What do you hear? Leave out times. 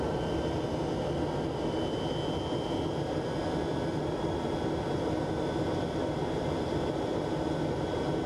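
Cabin noise of a BAC One-Eleven taxiing: a steady low rumble from its rear-mounted Rolls-Royce Spey turbofans.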